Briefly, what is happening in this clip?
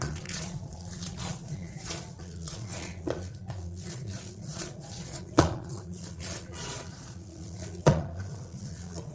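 Hands kneading soft wheat-flour dough in a stainless steel bowl: rubbing and pressing.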